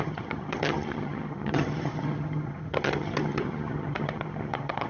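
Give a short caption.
Aerial fireworks display.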